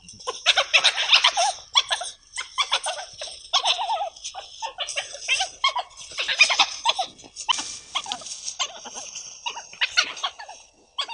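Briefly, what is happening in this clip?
European badgers (Meles meles) calling to each other in a string of short, noisy bursts.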